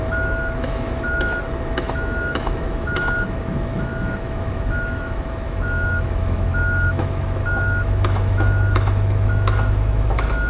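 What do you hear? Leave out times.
Heavy construction vehicle engine running.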